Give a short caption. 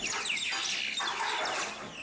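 Small birds fighting, calling loudly with a dense, rapid chatter of harsh chirps and squawks.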